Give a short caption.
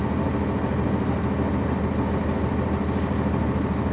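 Cab of a 1999 NovaBus RTS transit bus, its Cummins ISC inline-six diesel engine running steadily, heard from on board.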